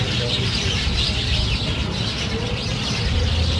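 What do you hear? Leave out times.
Outdoor rural ambience: steady bird chirping throughout, faint voices now and then, and a low rumble underneath.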